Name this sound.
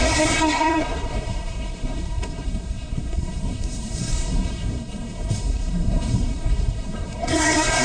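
train horn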